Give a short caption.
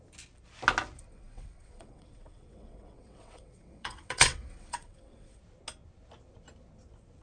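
Soft-faced mallet hammering aluminium sheet over wooden form blocks, hand-forming the flange of a fuel tank end a little at a time.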